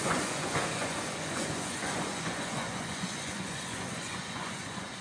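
Lancashire & Yorkshire Railway 0-6-0 steam locomotive No. 957 hauling coaches past and pulling away, its exhaust and the wheels on the rails fading steadily as the train moves off.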